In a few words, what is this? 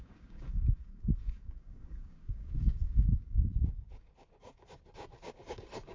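grater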